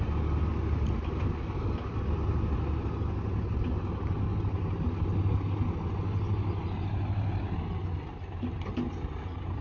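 Diesel engine of a twelve-wheel truck running steadily at low speed as it creeps along a dirt track under the load of a Caterpillar excavator on its deck: a constant low drone that eases slightly about seven and a half seconds in.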